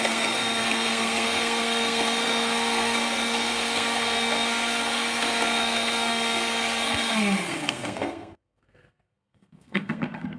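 Electric mixer grinder with a small stainless steel jar running steadily at full speed, grinding dried coconut, dates and cashews into a coarse powder. About seven seconds in it is switched off and the motor winds down with a falling whine.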